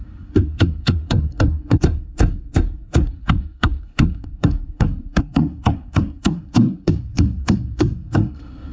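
Claw hammer nailing thin cedar planks onto a wooden frame: a steady run of sharp strikes, about three to four a second, starting about half a second in and stopping shortly before the end.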